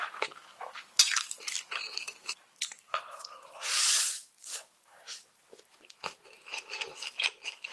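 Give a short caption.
Close-miked eating sounds of a man slurping instant noodles.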